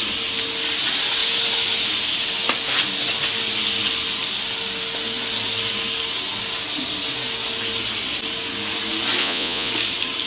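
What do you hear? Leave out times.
Upright vacuum cleaner running steadily on a shag rug: a constant high whine over a rushing hiss, with a few sharp ticks along the way.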